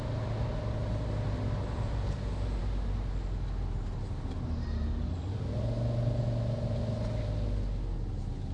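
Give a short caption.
Simulated sports-car engine and exhaust sound from a phone app, played through the car's speakers and following the real car's revs.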